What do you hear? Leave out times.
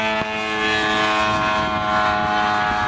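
Engine and propeller of a radio-controlled Pitts model plane in flight: a steady drone whose pitch glides up and down as it passes and changes throttle.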